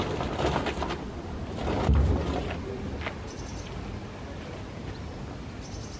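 Stones and bags being handled in an open car boot, with knocks and rustling, then one heavy thump a little over one and a half seconds in.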